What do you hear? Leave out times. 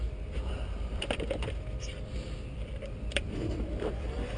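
A few sharp clicks and knocks of a tool being handled.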